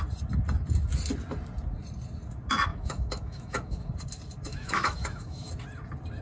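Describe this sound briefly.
Light clicks, taps and scraping of a spin-on oil filter being threaded on by hand.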